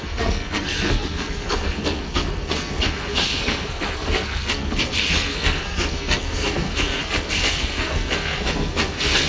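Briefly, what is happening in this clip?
Train rolling along on rails: wheels click repeatedly over rail joints above a steady low rumble.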